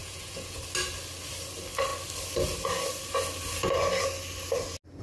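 Steel spoon stirring and scraping diced vegetables in a non-stick kadai over a steady sizzle of frying, with sharp clacks of the spoon against the pan about once a second, several close together near four seconds in. The sound cuts off suddenly near the end.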